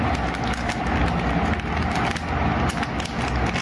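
Metallised anti-static bag crinkling and crackling as hands pull and tear at it to get it open, a dense run of small crackles throughout.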